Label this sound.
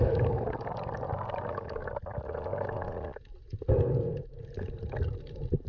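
underwater water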